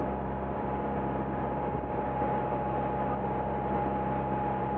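Boat engine running steadily while underway, a constant low drone with a faint steady high whine and a rush of noise over it.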